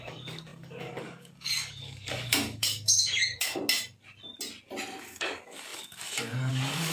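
A plastic ladle knocking and scraping against a metal saucepan as coconut milk is scooped out and poured into plastic bags: a run of separate clicks and knocks.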